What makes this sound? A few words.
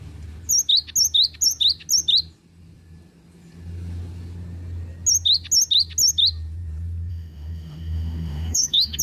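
tit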